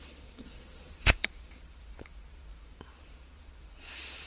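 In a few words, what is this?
breathing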